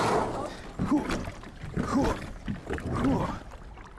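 A man laughing in short bursts about once a second, after a brief rush of noise at the start.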